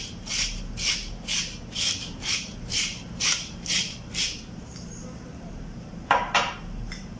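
Hand-twisted pepper mill grinding peppercorns: about ten rasping grinds at roughly two per second, stopping about two-thirds of the way through. Near the end come two short scrapes.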